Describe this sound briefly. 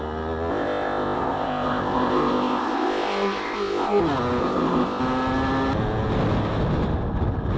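Derbi 50cc two-stroke motorcycle engine under way.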